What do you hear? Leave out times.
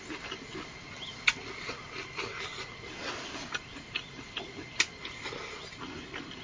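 Eating sounds from a man having instant noodles and rice: chewing, with scattered sharp clicks at irregular intervals.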